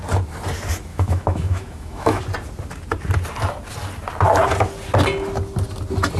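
Rubber bellow tub seal of a front-load washer being pulled and worked off the front lip of the drum by gloved hands: irregular rubbing and scuffing, with two louder thumps about four and four and a half seconds in.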